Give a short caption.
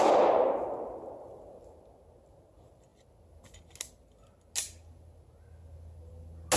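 Glock 19 9mm pistol firing four shots in two pairs.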